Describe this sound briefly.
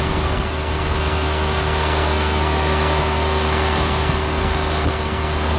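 Small outboard motor pushing an inflatable dinghy at a steady speed: a steady drone whose pitch does not change.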